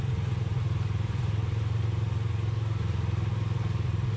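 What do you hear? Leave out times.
Side-by-side UTV engine running steadily while driving along a trail.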